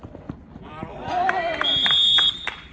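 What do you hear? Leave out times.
Players shouting on the pitch.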